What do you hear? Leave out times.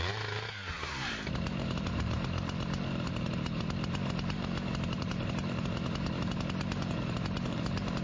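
Stihl MS 881 Magnum chainsaw cutting through a red oak log.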